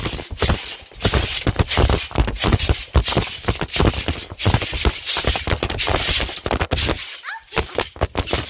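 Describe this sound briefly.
A phone being tossed on a bouncing trampoline mat.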